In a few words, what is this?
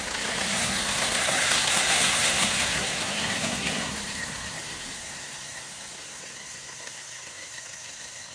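vehicle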